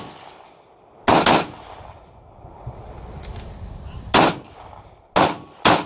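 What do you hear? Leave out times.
Pistol fired in strings.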